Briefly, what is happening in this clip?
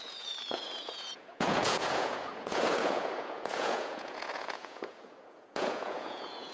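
New Year's Eve fireworks: firecrackers and rockets banging in quick, irregular succession.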